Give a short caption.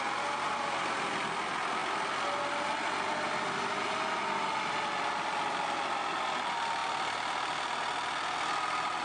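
CHAMP YTO454 tractor's diesel engine running.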